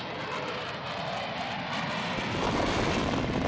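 F-16 fighter jet's engine noise as the jet flies a tight turn past the crowd, a dense rushing sound that grows steadily louder and is loudest near the end.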